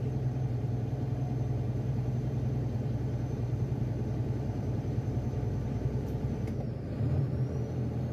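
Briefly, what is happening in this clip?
Steady low drone of a semi truck's diesel engine and road noise, heard from inside the cab while cruising on the highway.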